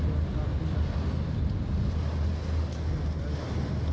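Steady low rumble of a car driving in heavy rain, heard from inside the cabin: road and engine noise under the hiss of rain on the car, with a few faint ticks.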